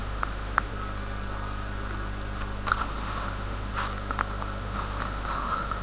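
A handful of faint computer mouse clicks over a steady low electrical hum.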